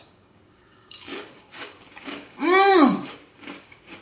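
Bites and chewing crunches of a baked cheese crisp (Cello Whisps), starting about a second in, with a hummed "mmm" whose pitch rises and falls in the middle.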